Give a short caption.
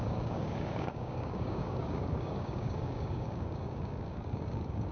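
Motorcycle running on the road, its engine hum and road noise steady, with other traffic around it.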